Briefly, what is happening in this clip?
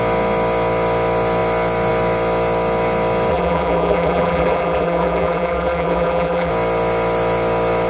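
Metal lathe running at steady speed with its chuck spinning: a constant hum of many steady tones from the motor and gearing.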